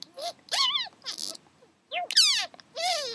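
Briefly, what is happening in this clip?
A rapid string of short, high, cat-like meows, many gliding up or down in pitch.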